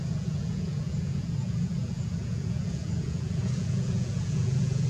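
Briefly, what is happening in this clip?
A steady low rumble.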